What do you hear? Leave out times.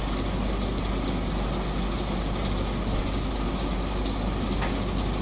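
Heavy vehicle engines idling steadily.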